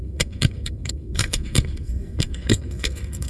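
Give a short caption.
Foley of metal robots handling a metal machine: a string of sharp metallic clicks and clinks.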